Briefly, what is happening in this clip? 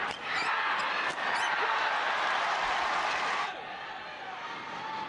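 Badminton rally: a series of sharp racket-on-shuttlecock hits and court impacts over a large arena crowd.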